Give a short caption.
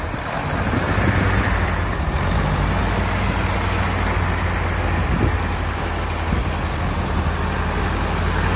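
Nuffield Universal tractor's petrol/TVO engine running steadily as the tractor is driven.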